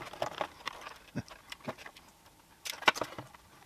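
Scattered light clicks and small metallic knocks of a metal ECU casing and circuit board being handled and fitted together, with a louder cluster of clicks about two and a half seconds in.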